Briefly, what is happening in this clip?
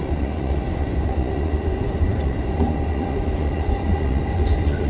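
JR East E231-series electric train running along the track, heard from the cab.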